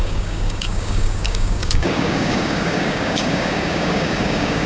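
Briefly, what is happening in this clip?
Wind buffeting the microphone, with a few sharp clicks.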